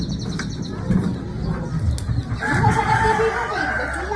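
A rooster crowing once, a long call that starts a little past halfway and lasts about a second and a half.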